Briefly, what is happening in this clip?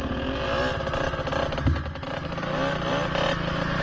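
Kawasaki KX65's two-stroke single-cylinder engine revving under way on a dirt bike.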